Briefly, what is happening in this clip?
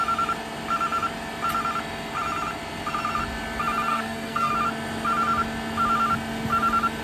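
McNeilus rear-loader garbage truck on a Mack Granite chassis running its engine at raised revs to power the hydraulics while the tailgate is up and the load is ejected.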